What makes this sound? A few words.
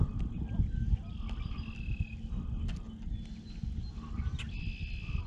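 frogs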